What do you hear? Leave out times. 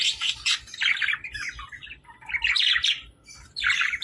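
A flock of budgerigars, Hagoromo budgies among them, warbling and chirping in dense overlapping bursts with brief pauses, with an occasional short squawk. A few soft knocks sound now and then.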